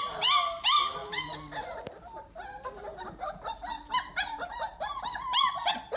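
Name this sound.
puppy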